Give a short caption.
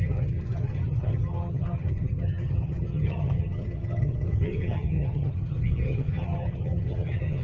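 Cadillac CTS coupe's engine running steadily at the drag-strip start line.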